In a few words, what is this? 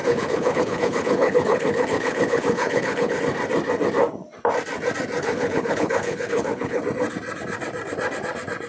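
crayon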